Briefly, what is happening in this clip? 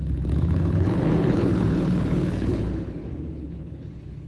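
1982 Yamaha Virago XV920's air-cooled V-twin, just cold-started, idling through a custom stainless baffled exhaust with a throaty note.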